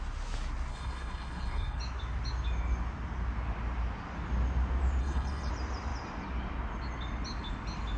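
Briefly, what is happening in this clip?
Songbirds singing on and off.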